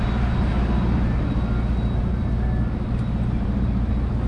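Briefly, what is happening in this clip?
Boat's outboard motor running steadily under way, with the hiss of water and wind over it.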